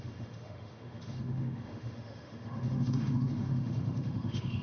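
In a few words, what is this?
motor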